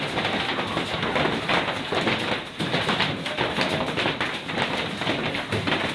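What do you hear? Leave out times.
Heavy hailstorm: a dense, unbroken clatter of countless hailstones pelting down on the ground and trees.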